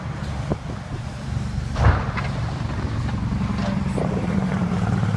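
Heavy vehicle engines rumbling low and steady on a snowbound highway, growing louder in the second half, over a hiss of wind. A single sharp thump about one and a half seconds in is the loudest sound.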